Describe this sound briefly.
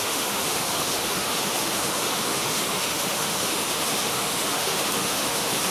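Steady rain: an even hiss scattered with many small drop ticks, with no thunder.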